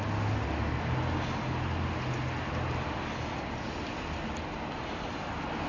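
Water trickling steadily through a Bunn commercial coffee brewer, running straight through the machine without stopping, which is the fault being shown. A low hum sounds over the first half and fades out about halfway through.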